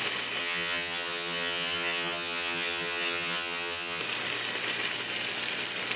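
Thick pork chops sizzling in butter in an Instant Pot's stainless steel inner pot on the sauté setting: a steady frying hiss with fine crackling.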